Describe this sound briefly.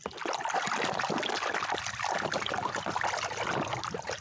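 Muddy water in a basin splashing and sloshing as a plastic toy road roller is pushed about through it by hand, with many quick uneven splashes.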